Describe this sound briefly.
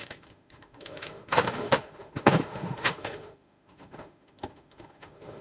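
Irregular plastic clicks, taps and rattles as hands unclip and handle parts of a laser printer's plastic chassis and cable guides, in bunches with short pauses between.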